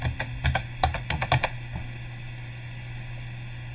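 Typing on a computer keyboard: a quick run of about a dozen key presses in the first two seconds, then it stops.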